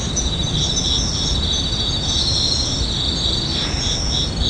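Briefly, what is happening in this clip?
A chorus of Japanese autumn singing insects. One keeps up a continuous rapid trill.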